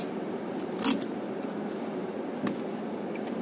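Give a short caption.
Steady low drone of an Opel Frontera 2.0 crawling slowly along a rough trail, heard inside the cabin. Three sharp knocks from the cabin break through it.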